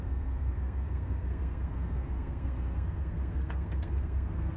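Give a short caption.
Fishing boat's engine running steadily under way: a constant low rumble with a haze of wind and water noise.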